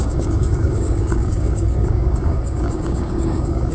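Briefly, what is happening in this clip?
Fingers scratching a cat's fur on the head and behind the ear, a steady scratchy rustle, over a low steady rumble of the cat purring.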